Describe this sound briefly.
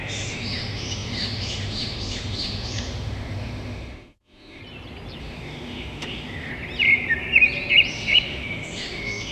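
Small birds chirping and twittering, many short overlapping calls.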